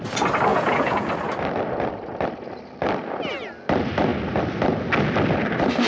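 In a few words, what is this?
gunfire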